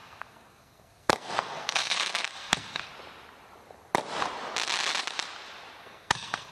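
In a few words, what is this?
Roman candle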